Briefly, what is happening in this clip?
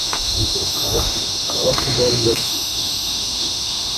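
Steady chorus of insects, a continuous high-pitched shrill that does not break, with a few faint murmurs and small clicks beneath it.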